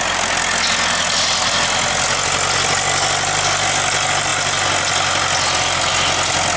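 Diesel engine of a TO-30 wheel loader running steadily close by as the loader works through snow, its low engine note getting a little stronger about two and a half seconds in.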